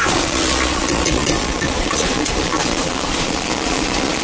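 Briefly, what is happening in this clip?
Chicken sizzling as it fries in a pan and is stirred, with a metal spoon clicking and scraping against the pan every so often.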